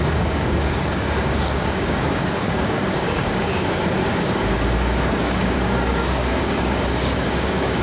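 Heavy rain mixed with hail pouring onto a street, a loud, steady hiss with a few faint sharp ticks of stones striking close by. A low rumble of cars on the wet road joins about halfway through.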